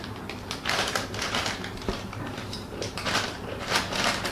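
Foil-lined plastic chips packet crinkling as it is handled, opened and rummaged in, in repeated rustling bursts over a steady low hum.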